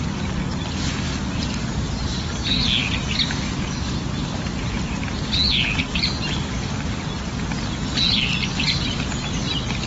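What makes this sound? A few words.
bird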